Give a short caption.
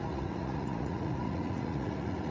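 Steady engine hum and tyre and road noise of a moving vehicle, heard from inside the cabin.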